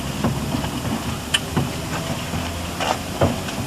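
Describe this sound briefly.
On-board sound of a British Rail slam-door electric multiple unit, recorded on cassette tape.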